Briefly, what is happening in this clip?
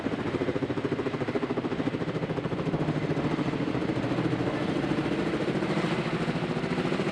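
Kamov Ka-32 coaxial-rotor helicopter flying low overhead: a steady thrum from its two stacked rotors with a faint high whine from its turboshaft engines.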